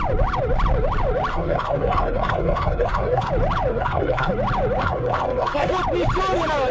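Police car siren in fast yelp mode, its pitch rising and falling about three times a second, over the noise of the car driving at speed.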